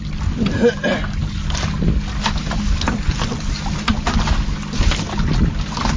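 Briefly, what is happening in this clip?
An engine drones steadily on a fishing boat, under scattered knocks and clicks as a fishing net and line are hauled aboard by hand.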